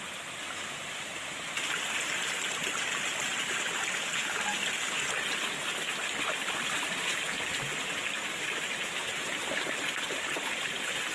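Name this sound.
frying food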